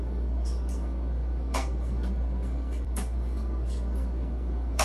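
Walking with a single aluminium crutch on carpet: four short knocks from the crutch and slide-sandal steps, a second and a half to two seconds apart, over a steady low hum.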